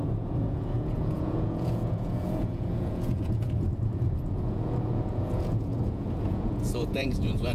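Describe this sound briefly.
BMW F30 330i's turbocharged four-cylinder engine heard from inside the cabin under hard driving, its note rising and falling in pitch.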